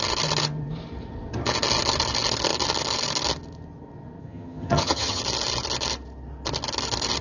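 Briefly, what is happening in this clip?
Welder laying a run of short stitch welds on a steel floor pan.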